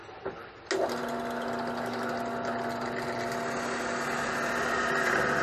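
Bench drill press motor switched on about half a second in, running with a steady hum while its bit bores into a 2x4. The sound grows slightly louder as the bit cuts in.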